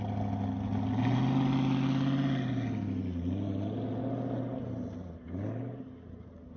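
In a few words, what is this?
car exhaust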